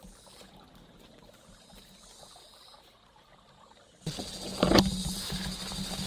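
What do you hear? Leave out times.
Footsteps pushing through forest undergrowth, with leaves rustling and twigs snapping.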